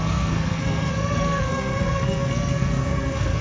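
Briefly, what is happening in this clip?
DJI FPV drone flying overhead: a steady, high propeller whine whose pitch wobbles and briefly jumps a few times as the throttle changes.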